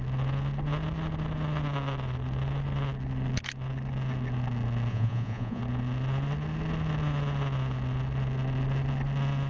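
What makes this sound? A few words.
snowmobile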